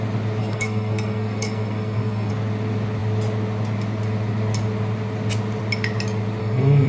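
Metal spoons clinking against drinking glasses in scattered light taps as mint-and-lime mojito is stirred, over a steady low electrical hum. A short voice sound comes near the end.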